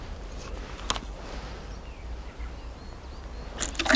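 A float-fished pike deadbait rig being cast out on a spinning rod and reel. There is a short swish about a second in, and near the end a brief, louder rush of noise as the line runs out and is feathered.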